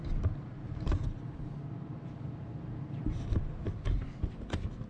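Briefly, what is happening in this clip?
Vacuum cleaner canister and its metal latch clamp being handled: irregular clicks, knocks and rattles.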